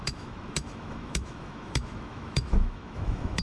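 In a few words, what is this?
hammer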